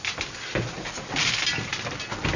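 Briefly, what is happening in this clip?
A man's footsteps and goats' hooves on a wooden board platform: irregular knocks and thuds on the boards.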